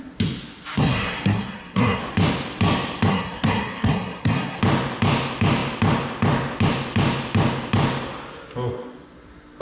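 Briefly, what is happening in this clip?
Scattered knocks and taps on metal.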